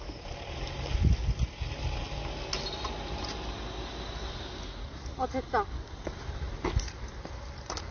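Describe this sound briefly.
Low wind rumble on the microphone with scattered clicks and clinks of handled fishing tackle, as a tangled line snagged on a rock is worked from the rod.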